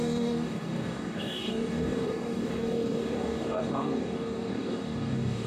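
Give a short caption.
Motorcycle engine running in city traffic.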